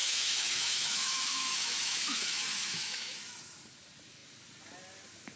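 A loud steady hiss that fades away about three seconds in.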